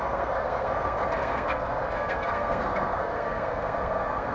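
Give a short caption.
Container freight train wagons rolling past at speed: a steady rumble of steel wheels on the rails.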